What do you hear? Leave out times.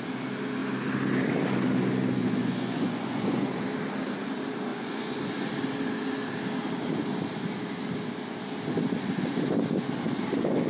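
Jet airliner engines running at idle on the apron: a steady rush and hum, swelling louder a few times.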